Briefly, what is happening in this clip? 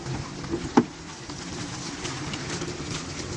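Pickup truck engine running steadily at low speed while towing a boat trailer.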